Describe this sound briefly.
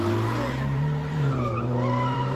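Chevrolet Camaro's engine revving hard, the pitch rising and falling as the car drifts away.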